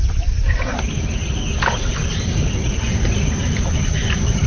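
Steady high-pitched insect chorus, crickets or cicadas, over a low rumble, with a single sharp click a little under two seconds in.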